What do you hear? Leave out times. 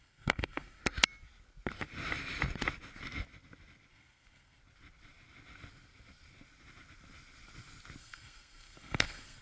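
Skis scraping and chattering over rough, chunky snow on a downhill run.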